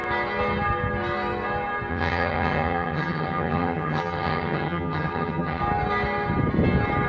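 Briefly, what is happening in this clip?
Four church bells ringing together in a partial peal.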